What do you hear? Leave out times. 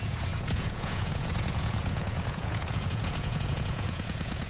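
Many firearms firing at once.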